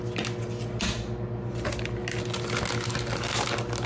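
Crinkling of plastic food packaging being handled: a sharp click about half a second in, then a run of small crackles through the second half.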